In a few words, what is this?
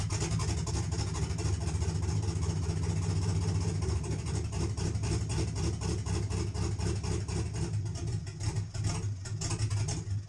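car engine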